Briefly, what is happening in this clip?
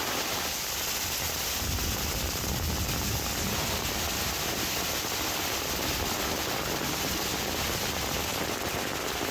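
Heavy rain falling steadily on an umbrella and the ground around it, with a few brief low rumbles.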